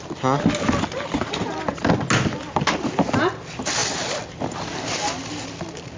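Cardboard shoe boxes being handled: a series of knocks and scrapes, with rustling about four seconds in and again about five seconds in.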